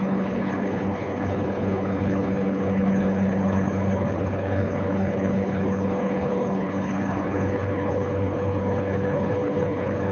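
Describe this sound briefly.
York YCIV air-cooled screw chiller running with its system 1 screw compressor on: a loud, steady machine drone with several steady pitched hums.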